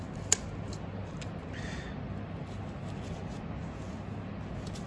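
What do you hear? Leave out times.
Kitchen knife filleting a saddle of hare on a plastic cutting board: quiet cutting and scraping along the bone.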